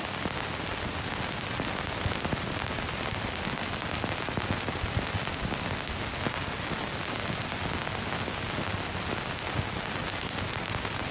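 Steady hiss with scattered irregular clicks and crackles, the surface noise of an old film soundtrack.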